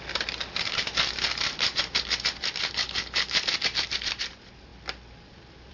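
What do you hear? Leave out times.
A silicone spatula stirring and scraping ground venison in a skillet.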